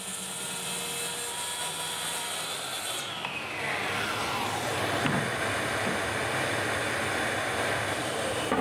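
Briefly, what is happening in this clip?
Bosch plunge-cut circular saw running at reduced speed as it cuts an HPL laminate sheet along a guide rail.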